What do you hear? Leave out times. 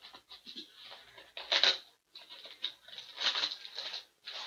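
Foil-wrapped hockey card packs crinkling and small cardboard boxes being handled on a tabletop.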